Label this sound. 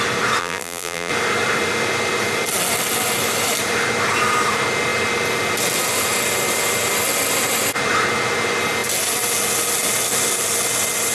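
welding arc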